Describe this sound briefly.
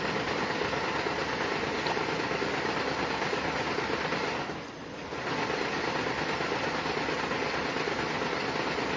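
Wire-harness braiding machine running, its bobbin carriers making a steady, dense mechanical clatter.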